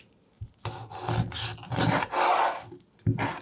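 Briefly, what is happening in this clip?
Cleaver cutting raw bone-in chicken into small pieces on a wooden cutting board: irregular rasping, sawing strokes through skin and bone, with a few sharp chops and knocks of the blade on the board.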